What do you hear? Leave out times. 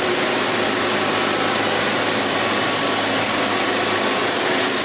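Wood-Mizer LT70 Wide band sawmill running steadily as its band blade saws through a squared cant, a loud even machine noise with a steady hum underneath.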